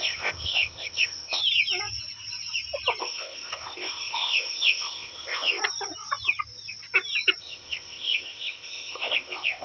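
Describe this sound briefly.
Parrot-beak aseel chickens calling: a few clucks.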